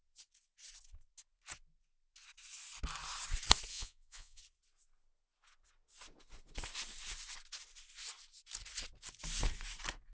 Sound effects > Objects / House appliances
FLIPPING BOOK PAGES
Little recording of me flipping through some book pages.
book, pages, paper, read